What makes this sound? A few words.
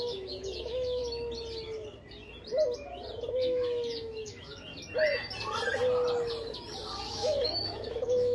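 dove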